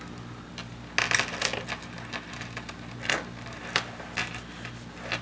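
Metal necklace chain and its coin-shaped charms clinking and jingling as it is handled and laid down on a wooden table: scattered short clinks, the loudest cluster a little under one and a half seconds in.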